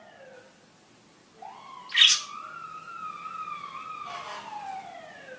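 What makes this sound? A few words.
budgie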